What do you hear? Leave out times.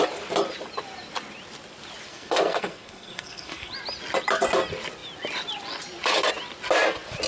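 Wooden spoon stirring and scraping thick rabbit roast in an earthenware clay pot.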